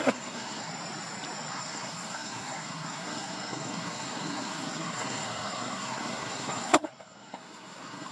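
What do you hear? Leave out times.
Outdoor ambience: a steady high insect drone over a background hiss.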